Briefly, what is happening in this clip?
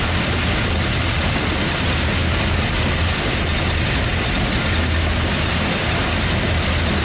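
A tractor engine and the Allis-Chalmers All-Crop 60 pull-type combine it tows, running steadily together while threshing soybeans. The engine's deep, even drone blends with the combine's machinery, with no change in pace.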